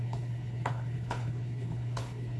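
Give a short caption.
A spatula tapping and scraping against the sides of a blender jar as cornmeal cake batter is stirred by hand, giving about a dozen irregular sharp taps. A steady low hum runs underneath.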